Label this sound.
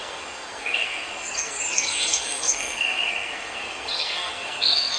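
bird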